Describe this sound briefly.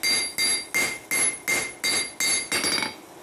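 Hand hammer striking a red-hot Heller file (farrier's rasp) on a steel anvil to flatten its teeth.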